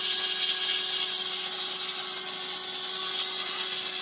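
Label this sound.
wood planer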